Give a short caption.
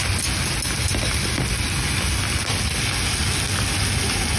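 Pork belly sizzling on a grill pan over a portable stove, a steady sizzle with scattered sharp clicks and pops.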